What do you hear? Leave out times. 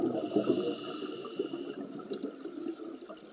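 Muffled water noise through an underwater camera's housing: a rushing, gurgling wash that surges and fades in slow swells.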